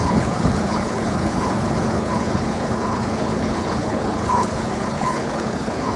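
Level crossing warning alarm, heard faintly as short beeps repeating about every three quarters of a second, over a steady low rumble.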